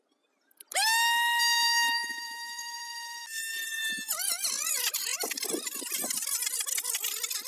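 Small toy DC motor with a plastic propeller starting up about a second in with a loud, steady, high whine. About halfway through the whine wavers up and down under a spattering, splashing noise as the propeller churns water.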